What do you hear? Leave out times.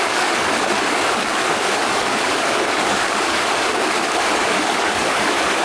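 Steady rushing of flowing water, like a stream.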